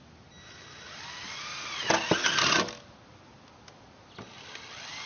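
Cordless drill driving screws through a roof vent's flange into metal roofing: the motor whine rises for about two seconds and ends in a loud rattling about two and a half seconds in, then a second, shorter run near the end.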